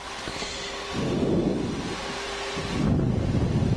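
Steady rushing noise on the flight deck of a Boeing 737-800 in flight, with low rumbling swells about a second in and again near the end.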